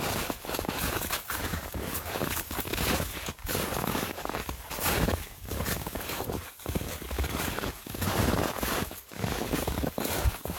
Walking through ankle deep snow.
crunch, footstep, step, walk, walking